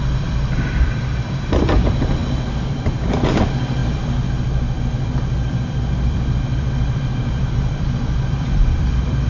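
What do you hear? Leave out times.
A radiant shop heater running with a steady low hum. About eight sharp clicks and knocks from the vinyl tubing and hand tools being handled come through it.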